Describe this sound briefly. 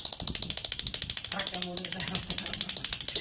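Birds calling.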